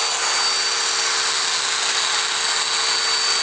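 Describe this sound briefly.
Festool Domino joiner running steadily while cutting mortises in the edge of a board, a steady motor tone with a high whine.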